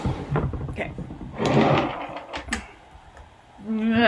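A plastic watercolour palette and other things being moved about on a wooden tabletop: several light knocks, with a short scrape about halfway through as the palette slides across the wood.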